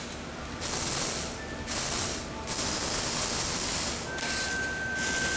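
Electric motor and plastic gears of a Lego Technic tricycle whirring as it drives, in spurts of about a second with short breaks. A steady thin high whine joins about four seconds in.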